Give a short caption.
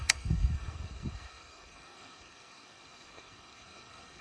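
A lure being cast and reeled in from a riverbank, with a few short sharp clicks and some water sloshing. Uneven low rumbling gusts and handling noise sit under it.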